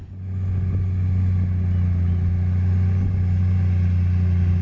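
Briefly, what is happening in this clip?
New Holland T6.130 tractor's diesel engine running steadily under load as it pulls a 24-disc offset disc harrow through the field.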